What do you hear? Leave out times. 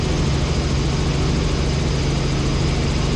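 Helicopter in flight: a loud, steady drone of engine and rotor with a strong low hum that does not change.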